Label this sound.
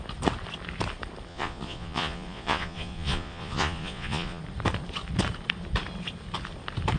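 footsteps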